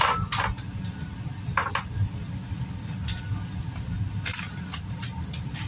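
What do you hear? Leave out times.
Kitchen handling sounds: scattered short clicks and knocks of dishes and utensils as boiled chicken feet are cleaned over a bowl, over a steady low hum.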